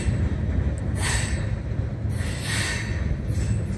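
Freight train rumbling away into the distance after its last car has passed, a steady low rumble with noisy swells about once a second.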